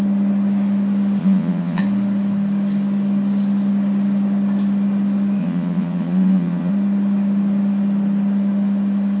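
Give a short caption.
A steady low humming tone that holds one pitch without changing, with a few faint clicks now and then.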